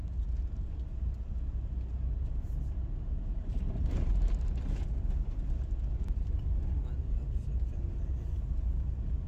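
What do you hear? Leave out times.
Vehicle driving along an unpaved dirt road: a steady low rumble of engine and tyres.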